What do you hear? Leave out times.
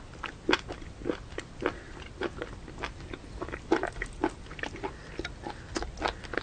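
A person chewing raw octopus.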